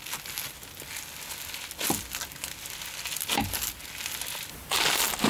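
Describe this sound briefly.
Snowfizz slime being squished and stretched by hand, giving a run of fizzy, sizzling crackles.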